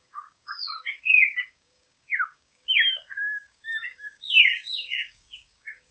Soundscapes > Nature
This soundscape was captured within the Cerrado biome in central Brazil. The recording highlights the region's rich biodiversity, evidenced by the presence of many birds concentrated in a single tree. The audio underwent post-production in Audacity to eliminate wind interference and the corona noise emanating from a high-voltage power line. - Recording date: May 15, 2025 - 09:00. Autumn. - Recorder: Zoom, model H1N - Luziânia, State of Goiás, Brazil - 16° 16' 54'' S; 47° 36' 15'' W. Citation: ARAUJO, R. L., The Cerrado biome: an exceptional concentration of birds in a single tree.